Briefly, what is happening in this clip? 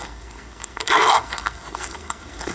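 Hands handling small plastic and rubbery toy cases: scattered clicks and taps.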